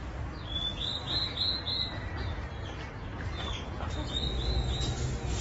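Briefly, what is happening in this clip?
Small birds chirping: a quick run of about five short high chirps.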